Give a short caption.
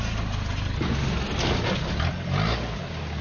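Modified Toyota Hilux rock crawler's engine running under load as it climbs a rock ledge, revved in many short blips over a steady low drone.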